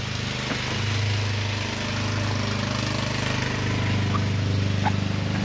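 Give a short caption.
A motor running steadily in the background, a low hum that grows slightly louder. Over it comes the rustle of tent fabric being handled.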